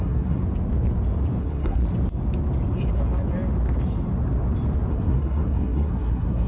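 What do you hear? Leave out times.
A car driving, heard inside the cabin.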